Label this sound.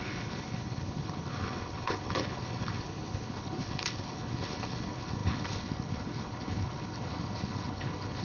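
meow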